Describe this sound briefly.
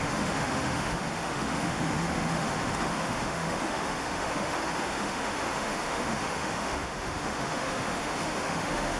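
Heavy downpour: dense, steady rain hissing on pavement, car roofs and a metal roof edge.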